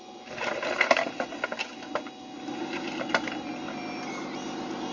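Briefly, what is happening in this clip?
RC Volvo articulated dump truck running, a steady pitched hum from its drive.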